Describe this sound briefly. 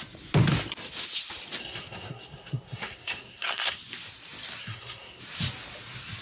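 Clothes being handled and packed into a suitcase: scattered fabric rustles and soft knocks.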